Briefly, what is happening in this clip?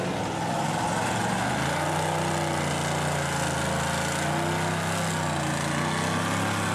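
Lifted Jeep Wrangler mud truck's engine working hard through deep mud, revving up and down.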